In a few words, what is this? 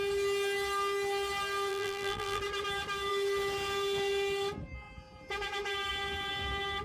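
car horn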